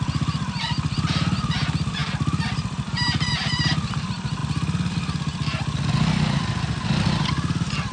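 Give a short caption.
Small single-cylinder four-stroke motorcycle engine running steadily at low revs as the bike is ridden slowly over rough dirt ground, with faint high chirps and clicks now and then.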